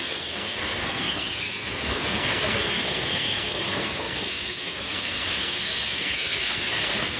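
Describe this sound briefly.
Covered hopper cars of a freight sand train rolling past steadily, with intermittent high-pitched wheel squeal from the passing wheels.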